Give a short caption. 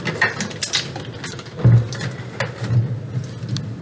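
Kitchen handling noises: scattered light clicks and knocks.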